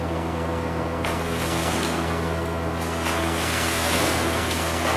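Water splashing from a swimmer doing a backstroke drill, a hiss that swells about a second in and again around three seconds in, over a steady low hum.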